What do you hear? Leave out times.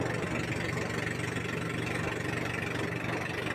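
Outrigger fishing boat's engine running steadily at low speed.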